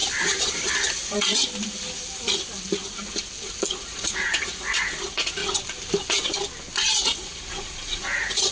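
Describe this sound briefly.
A steel spatula stirring and scraping spice masala and boiled chickpeas in hot oil in a large iron kadhai. Irregular metal scrapes and clinks against the pan come over a steady sizzle.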